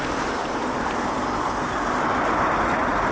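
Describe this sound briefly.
Outdoor road-traffic noise.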